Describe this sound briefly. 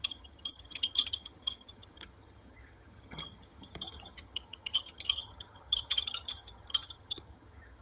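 Wooden lace bobbins clicking and clinking against each other in scattered clusters as they are handled and crossed.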